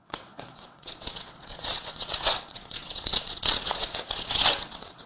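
Foil wrapper of a Contenders trading-card pack being torn open and crinkled by hand: a steady run of crinkling from about half a second in until near the end.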